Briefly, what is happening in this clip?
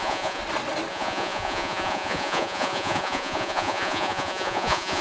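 Mud Mixer auger concrete mixer churning gravelly wet concrete while concrete is raked into a stair form: a steady gritty rattling hiss with many small clicks of stones.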